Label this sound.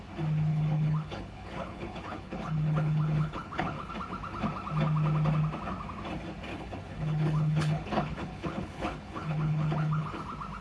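buzzer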